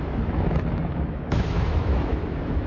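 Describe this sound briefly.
Daytime fireworks exploding.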